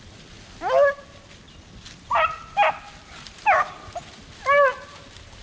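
Beagles baying in about six short, separate calls, each a pitched bay that bends in pitch: hounds giving mouth while running a rabbit.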